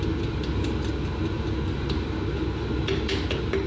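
A jar of pasta sauce being emptied into a soup pot over a steady low kitchen hum, with faint ticking. About three seconds in, a run of sharp knocks and clicks as the jar is shaken over the pot.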